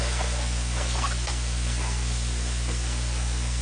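Room tone with a steady low hum, with a few faint clicks and rustles in the first half as a person gets up and moves away from the microphone.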